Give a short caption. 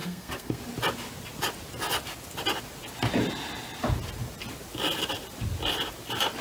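Marker pen writing on a strip of masking tape wrapped around a wire: faint, short scratching strokes.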